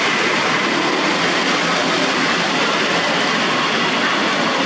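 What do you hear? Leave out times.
Steady rush of a muddy, rain-swollen stream, with a few faint short tones over it.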